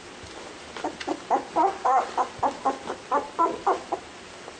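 Two-week-old Brittany puppy whimpering: a quick run of short, high squeaks for about three seconds, starting about a second in.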